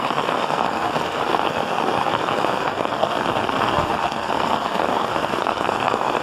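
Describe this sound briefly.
Heavy rain falling steadily on clay tile roofs, a dense, even hiss.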